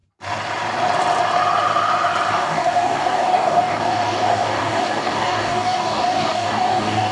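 Braun 600-watt immersion blender running steadily in a narrow beaker, whipping an oil-and-mustard dressing into an emulsion while orange juice is added. A brief loud burst comes at the very start; the motor starts about half a second in and cuts off just before the end.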